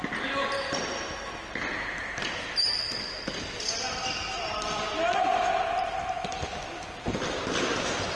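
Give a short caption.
Players shouting to each other during indoor five-a-side football, with several sharp strikes of the ball being kicked and bouncing on the wooden hall floor, all echoing in the large hall.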